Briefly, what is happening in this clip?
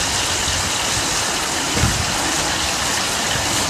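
A steady rushing noise.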